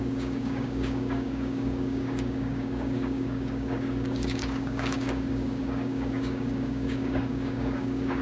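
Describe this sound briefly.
Plastic binder pages holding sleeved trading cards crackle and rustle now and then as they are handled and turned, over a steady hum.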